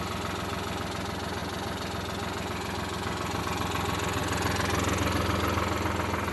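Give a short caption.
Sonalika S50 tractor's three-cylinder water-cooled direct-injection diesel engine running steadily, swelling a little louder at times.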